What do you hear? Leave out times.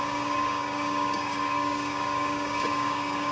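2003 Okamoto PSG63DX surface grinder running.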